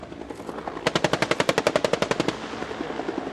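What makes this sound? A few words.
helicopter cannon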